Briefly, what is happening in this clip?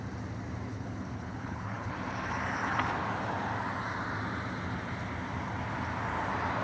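Road traffic noise.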